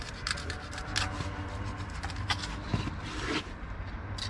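Knife sawing through a conger eel's body and backbone: several short scraping strokes as the blade cuts a steak.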